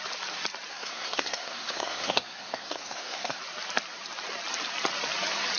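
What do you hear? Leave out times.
Steady rain falling on forest leaves and branches, a continuous hiss with many sharp close drops hitting.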